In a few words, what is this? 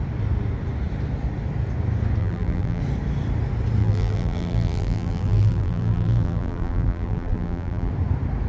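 road traffic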